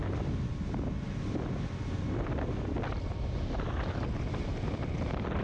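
Heavy wind buffeting on the microphone over a boat's outboard motor running at speed, with water rushing past the hull.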